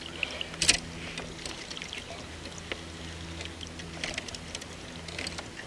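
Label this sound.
water splash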